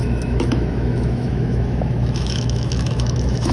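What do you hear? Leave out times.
Star-shaped baby cereal puffs being shaken out of a plastic canister onto a plastic lid: a few light clicks.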